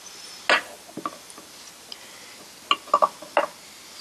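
Light metal clicks and taps as the aluminium oil pump body is pressed back over its gasket onto a Citroën 2CV crankcase half. One sharp click comes a little under a second in, and a quick cluster of taps follows past the midpoint.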